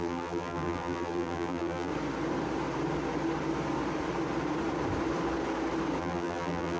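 A steady, unbroken hum of an electric fan running.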